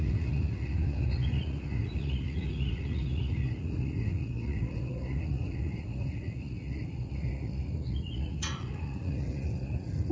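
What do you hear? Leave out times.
Outdoor ambience: low wind rumble on the microphone.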